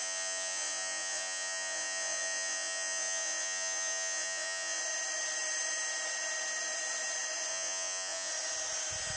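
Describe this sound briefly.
Tacklife cordless heat gun running steadily, its fan blowing hot air with a steady whine over the rushing airflow.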